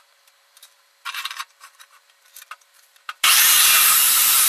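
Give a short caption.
Electric abrasive chop saw cutting metal pipe: a loud, harsh grinding in long runs, the motor's whine dipping and recovering as the disc bites.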